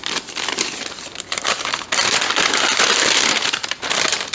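Yellow paper packet crinkling and rustling as it is handled and opened by hand, with many small crackles. It grows louder about halfway through.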